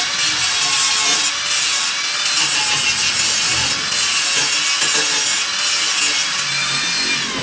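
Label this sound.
angle grinder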